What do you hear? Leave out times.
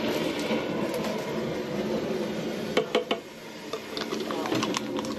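Propane jet burner running under a crawfish-boil pot, a steady low rushing noise.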